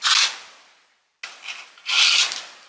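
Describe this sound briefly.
A faint rustle of flour sifting through a mesh sieve gives way to a spatula folding thick brownie batter in a glass bowl, scraping and knocking against the glass.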